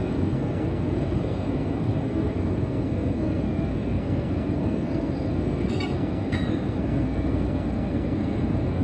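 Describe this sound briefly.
Steady loud machinery rumble, heaviest in the low range.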